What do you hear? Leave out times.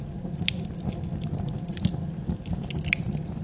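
Open fire in a clay stove crackling and popping at irregular intervals over a steady low rumble, as a skewered whole chicken roasts in the flames and basting drips sizzle on the fire.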